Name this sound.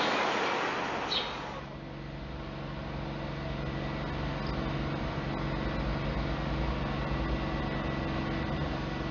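bird, motor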